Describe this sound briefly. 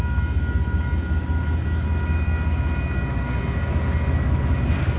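A KiwiRail diesel-hauled freight train passing close by a level crossing.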